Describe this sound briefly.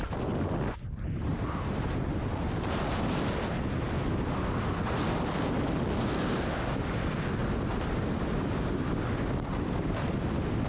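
Wind rushing hard over a helmet or chest-mounted action camera's microphone during a fast ski descent, mixed with skis hissing through snow.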